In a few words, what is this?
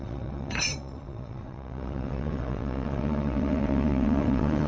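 metal tool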